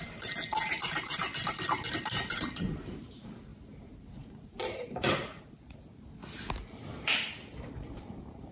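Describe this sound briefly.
A spoon stirring and clinking quickly against the sides of cups.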